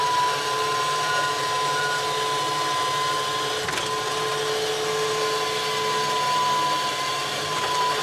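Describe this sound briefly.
Mantis 6010 crawler crane's engine and hydraulic drive running steadily, heard from inside the operator's cab, with a steady high-pitched whine over the machine noise, as the crane tracks onto a lowboy trailer.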